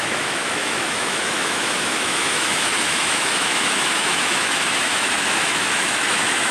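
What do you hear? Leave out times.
Steady rush of the Texolo waterfall, a tall plunge of falling water into a gorge.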